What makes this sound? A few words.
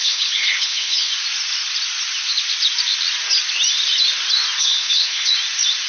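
birds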